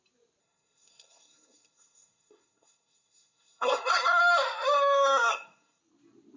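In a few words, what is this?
rooster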